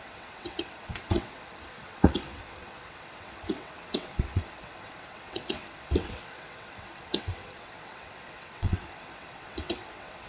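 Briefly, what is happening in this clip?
Computer mouse and keyboard clicking at a desk: scattered, irregular single clicks, sometimes two or three close together, with quiet between them.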